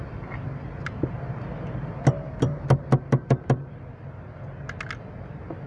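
A quick run of about seven sharp knocks over roughly a second and a half, with a few single clicks before and after. It is hand tapping on metal at the clutch pedal bracket while the clutch master cylinder pushrod pin is refitted. A low steady hum runs underneath.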